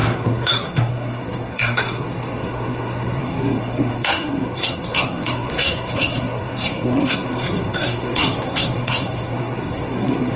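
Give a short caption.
A kitchen knife chopping green chillies and garlic on a wooden cutting board: irregular sharp knocks in clusters, with a few metallic clinks, over a steady low hum.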